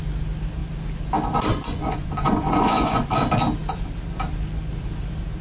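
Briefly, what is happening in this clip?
Parts of a pet barstool clicking and scraping together as the crossbar tube is slid down onto the stool's upright post.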